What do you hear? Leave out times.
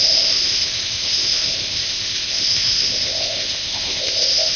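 Birds calling in a mango orchard.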